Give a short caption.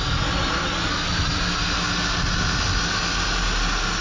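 JJRC H8D quadcopter's four propellers whirring in flight.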